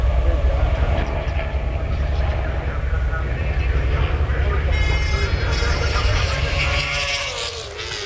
Lillingstone Dayrell with Luffield Abbey, UK - british motorcycle grand prix 2013 ...
moto2 race 2013 ... lavalier mics ...